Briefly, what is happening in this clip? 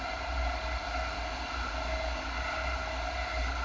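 MAX light rail train running along the track: a steady low rumble with a faint whine that drifts slowly down in pitch.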